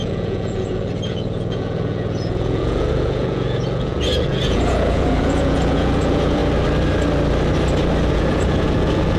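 Dune buggy engine running under way, with the rumble of the ride over sand; it gets louder about four and a half seconds in as the buggy speeds up, and stays loud and steady.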